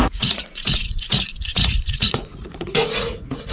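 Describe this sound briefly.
Hard objects clinking, knocking and rattling in an irregular run of sharp strikes.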